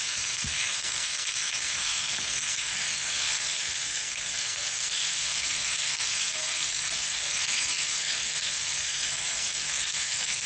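Chicken and vegetable skewers sizzling steadily in a hot ridged grill pan.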